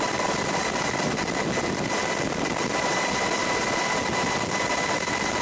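Helicopter in level flight, heard from on board: a loud, steady rushing noise with a constant high-pitched whine.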